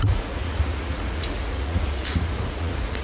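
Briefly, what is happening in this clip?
Hand-eating sounds: fingers mixing rice and curry on steel plates and chewing.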